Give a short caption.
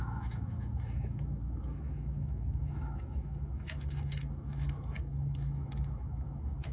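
Metal seal pick scraping and clicking against the inside of an oily spark plug tube while prying at a broken ignition coil boot stuck on the spark plug: scattered small clicks, in bunches, over a low steady hum.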